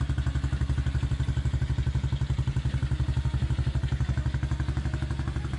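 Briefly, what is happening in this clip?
Small 125cc four-stroke ATV engine idling steadily, with an even, rapid pulse.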